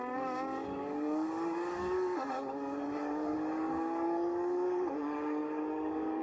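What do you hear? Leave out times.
Twin-turbo Audi R8 V10 and twin-turbo Nissan GT-R accelerating flat out in a roll race.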